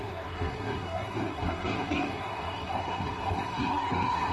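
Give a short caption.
JR 255 series electric multiple unit running into a station and slowing. Its wheels click over rail joints.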